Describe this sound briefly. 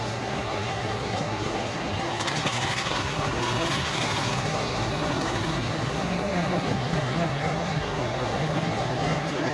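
English Electric Class 50 diesel locomotives running under power, engines and cooling-fan whine loud and steady.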